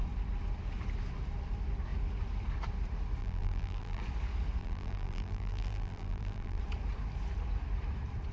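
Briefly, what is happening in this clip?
Steady low rumble of a large container ship's engine as it passes close by, with a faint steady hum above it, mixed with wind buffeting the microphone.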